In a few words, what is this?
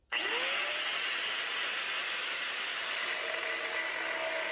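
angle grinder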